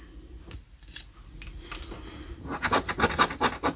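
A coin scratching the coating off a scratch card: faint scraping at first, then quick rasping strokes, several a second, from about three seconds in.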